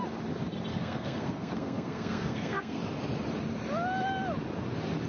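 Wind buffeting a phone's microphone over the steady noise of traffic on a busy road, with a brief rising-then-falling tone about three and a half seconds in.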